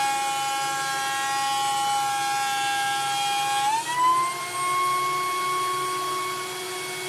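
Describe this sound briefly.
DeWalt benchtop thickness planer running, a steady electric motor whine.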